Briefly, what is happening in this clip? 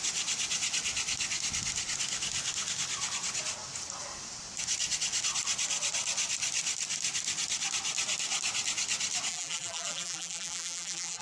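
Hand drill friction fire: a garden dill stalk spindle, tipped with a wooden plug, spun back and forth in the notch of a balsam fir hearth board, giving a steady high rasping of wood grinding on wood.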